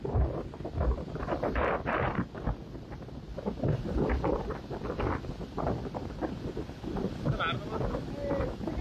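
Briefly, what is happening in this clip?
Wind buffeting the microphone of a phone filming from a moving vehicle, a rough, uneven rush strongest in the low end.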